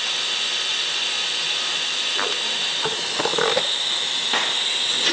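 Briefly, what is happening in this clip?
TIG welding arc hissing steadily while tack-welding a downpipe joint.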